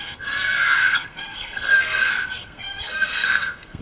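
A group of children shouting together in three loud bursts about a second and a half apart: a team cheer from young rugby players lined up before kickoff.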